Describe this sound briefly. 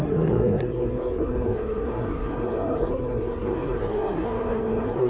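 Motorcycle engine under way on a winding road.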